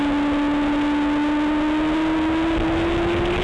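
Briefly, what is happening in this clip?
Honda sport bike's engine heard from onboard, its note rising and falling with the throttle, with a few quick sharp dips and jumps in pitch at gear changes. Heavy, steady wind rush on the microphone runs under it.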